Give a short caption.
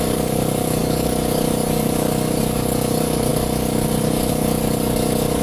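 Small outrigger fishing boat's gasoline engine running steadily at low speed, with no change in pitch or level.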